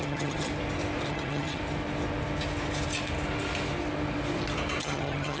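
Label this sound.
pipe fitting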